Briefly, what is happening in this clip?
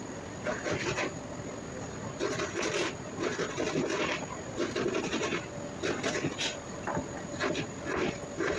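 Kitchen knife cutting raw chicken on a wooden chopping board: irregular light taps and knocks of the blade against the board, with a few sharper knocks.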